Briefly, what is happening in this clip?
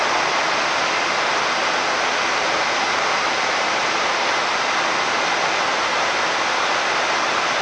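Steady rush of air noise on a Boeing 787-9 flight deck in the climb, a smooth hiss with a faint high steady tone running through it.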